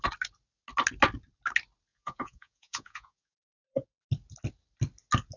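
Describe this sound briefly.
Runny yellow glue slime being stirred with a spoon in a glass bowl while borax activator is mixed in.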